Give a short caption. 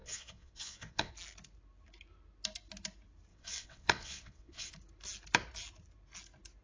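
Screws being tightened in turn into a Bosch alternator's rear cover.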